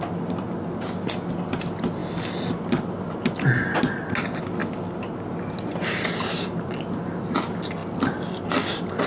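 Mouth sounds of people chewing and eating a pork curry meal, with scattered small clicks and taps, the sharpest about four seconds in.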